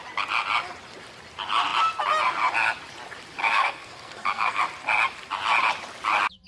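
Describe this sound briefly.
A string of animal sounds. It opens with a faint hiss and a few clicks.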